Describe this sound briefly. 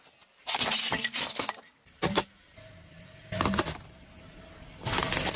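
A car tyre rolling onto and crushing plastic containers and other brittle objects.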